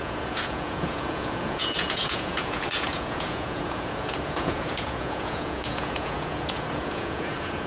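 Irregular key clicks from typing on a MacBook Pro laptop keyboard, with a louder cluster of clicks and knocks about two to three seconds in.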